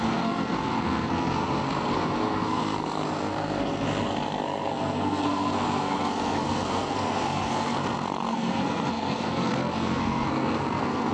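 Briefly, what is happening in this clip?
Several box-stock Briggs & Stratton Animal single-cylinder four-stroke kart engines racing at once, a steady overlapping engine drone that rises and falls slightly as the karts pass.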